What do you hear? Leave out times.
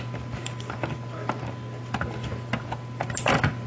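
Irregular clicks and taps of a hand screwdriver working screws into the plastic housing of an incubator, over a low steady hum.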